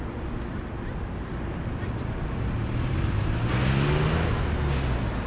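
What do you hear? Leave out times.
City street traffic.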